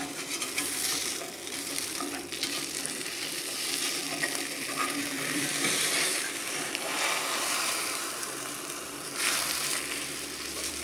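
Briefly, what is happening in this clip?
Beaten eggs sizzling in a cast-iron skillet while a slotted spatula scrapes and pushes them around the pan.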